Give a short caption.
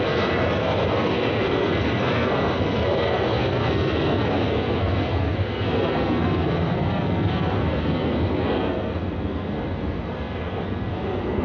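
Jet airliner passing by with its engines running loud.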